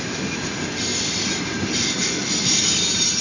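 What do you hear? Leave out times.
Open freight wagons of a long, heavy freight train rolling past close by: a steady rumble of steel wheels on the rails.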